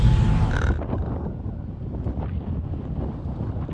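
Steady low rumble of a car driving, road and engine noise inside the cabin, turning quieter and duller about a second in.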